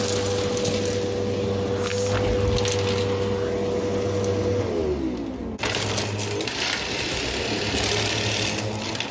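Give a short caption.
Vacuum cleaner running with a steady motor whine while small hard debris such as beads and sequins clatters up the nozzle in scattered clicks.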